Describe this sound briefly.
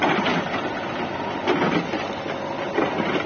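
Diesel engines of a JCB 3DX backhoe loader and an Eicher 485 tractor running while the backhoe digs and lifts soil.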